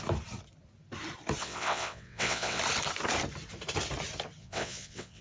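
Cardboard box being opened by hand: a flap folded back and a paper packing slip lifted out. It gives irregular rustling and scraping with a few sharp clicks.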